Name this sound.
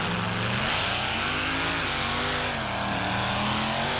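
truck engine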